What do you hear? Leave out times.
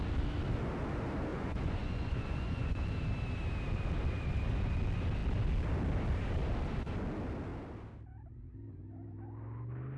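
Honda VFR750F V4 motorcycle at speed, heard through the onboard camera's built-in microphone with heavy wind noise over the engine.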